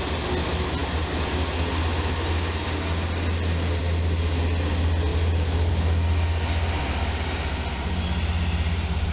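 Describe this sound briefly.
Diesel engine of a KiHa 40-series railcar running under power as the car moves past along the platform.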